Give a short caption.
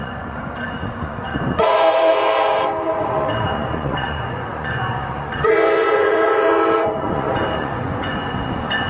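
A Tri-Rail commuter train rumbling as it rolls along the platform.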